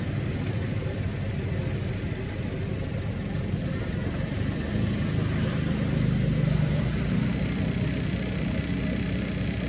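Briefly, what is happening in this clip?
An engine idling: a steady, even low hum that runs without clear changes.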